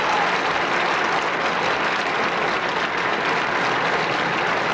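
Large concert-hall audience applauding steadily, many hands clapping at once in a dense, even patter.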